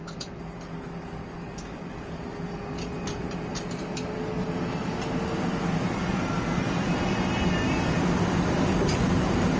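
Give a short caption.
Airbus A321-131 turbofan engines spooling up for the takeoff roll, heard from inside the cabin: a steady engine noise that grows louder throughout.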